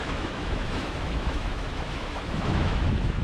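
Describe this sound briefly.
Wind blasting the microphone over water rushing and splashing past a Hobie catamaran's hulls as it sails. The noise swells and eases in uneven surges.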